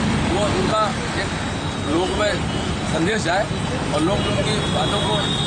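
Indistinct voices talking over a steady background rumble, with a thin high steady tone coming in near the end.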